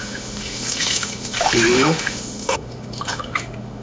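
Water being poured between a glass and a stainless saucepan, splashing and dripping, with a couple of light clicks of glass against metal in the second half.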